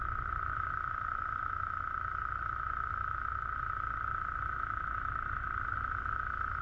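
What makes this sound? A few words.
paramotor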